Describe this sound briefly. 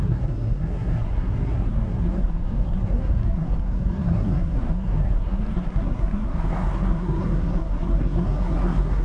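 Car engine running with a loud, low rumble, heard from inside the car as it drives.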